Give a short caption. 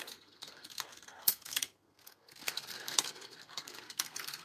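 Steel marbles clicking and rattling along the rails and through the plastic pieces of a GraviTrax marble run, with plastic track pieces being handled.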